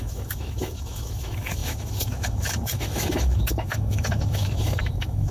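Rapid small metallic clicks and scrapes of a flat screwdriver working a circlip into its groove around the new rear lower ball joint in a BMW rear hub carrier, over a low steady hum.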